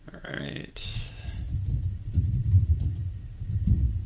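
Typing on a computer keyboard, a run of keystrokes with low thuds entering a terminal command, in the second half. In the first second, a short wordless voice sound.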